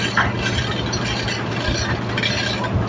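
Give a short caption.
Rapid metallic clicking and clinking of a chain hoist's chain and ratchet.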